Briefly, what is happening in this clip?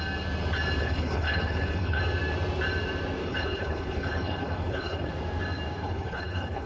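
Amtrak Pacific Surfliner train with a Siemens Charger diesel locomotive pulling into a station.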